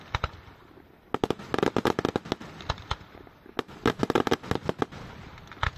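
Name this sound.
fireworks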